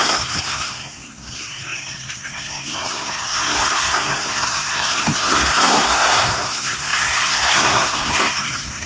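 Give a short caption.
Small sea waves washing in over rocks and splashing.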